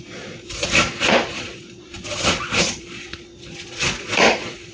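Kitchen knife chopping through cabbage onto a plastic cutting board: about six sharp knocks, coming in pairs.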